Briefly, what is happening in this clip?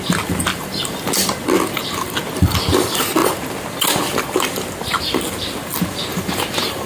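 Close-up mukbang eating sounds: people chewing crispy fried pork and rice with their mouths near the microphone, with irregular sharp clicks and wet smacks.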